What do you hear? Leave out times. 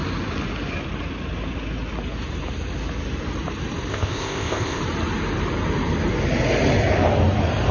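Road traffic: two vehicles pass one after another, each swelling and fading away. The first is the louder.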